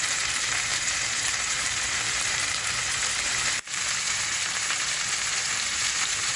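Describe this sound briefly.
Tandoori-marinated chicken pieces sizzling in hot fat in a ridged grill pan: a steady frying crackle.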